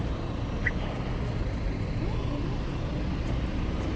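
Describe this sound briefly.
Downtown street traffic: a steady low rumble of passing cars.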